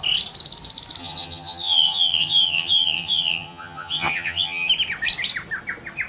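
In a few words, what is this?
birds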